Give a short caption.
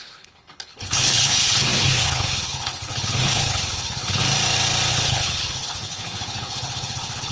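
A few sharp clicks as the wiring is handled.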